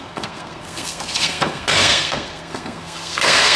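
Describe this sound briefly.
Chrome grille of a GMC Sierra HD pickup being pressed and knocked back into place on the front end.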